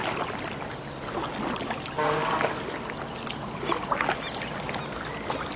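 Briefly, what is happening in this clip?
Kayak paddle strokes.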